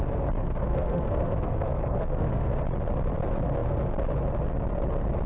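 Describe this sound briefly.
Steady engine and road noise inside a vehicle's cab cruising at highway speed.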